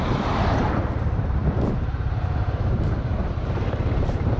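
Motorcycle on the move: a steady low wind rumble on the microphone over the running engine and road noise.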